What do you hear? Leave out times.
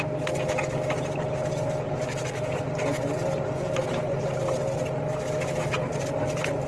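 Gasoline being scrubbed by hand inside a scooter's CVT case, with scattered light clicks and drips over a steady low hum.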